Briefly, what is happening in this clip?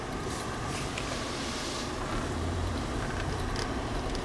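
Mercedes-Benz G-Class engine and drivetrain running steadily, heard from inside the cab as the vehicle drives over a rough, wet road, with many short knocks and rattles over the engine drone.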